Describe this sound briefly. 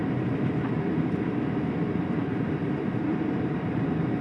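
Steady cabin noise of a Boeing 737-800 climbing after takeoff, heard from inside the cabin: the CFM56-7B engines' drone and rushing airflow, with faint steady whining tones.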